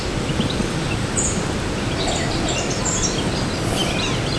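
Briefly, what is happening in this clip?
Outdoor riverside ambience with small birds chirping here and there, and two sharp clicks from handling the fishing tackle.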